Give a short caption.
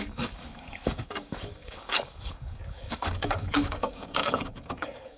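Footsteps and scattered sharp knocks and clicks from a wooden chicken-coop door being handled, over low rumbling handling noise.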